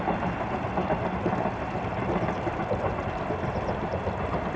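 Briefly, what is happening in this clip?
Steady trickling of running water.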